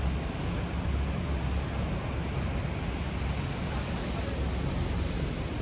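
Niagara Falls: a loud, steady rush of falling water, with an uneven low rumble underneath that swells and eases.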